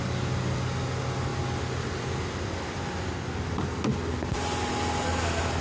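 Renault Clio 1.6 16V four-cylinder engine idling steadily after a rev, with a few short sharp clicks about three and a half seconds in.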